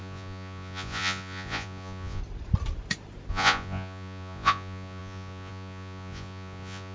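Bamboo strips being handled and worked by hand: a scattered run of taps, scrapes and clicks, ending in a single sharp crack about four seconds in.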